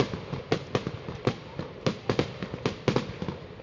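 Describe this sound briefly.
Aerial fireworks display: a rapid, near-continuous volley of bangs and crackles from shells bursting, with hardly a gap between reports.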